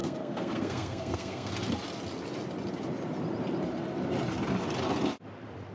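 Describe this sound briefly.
Alstom TFS tram passing close by, its motor hum growing steadily louder, with a scatter of sharp clicks and clatters from the wheels on the track.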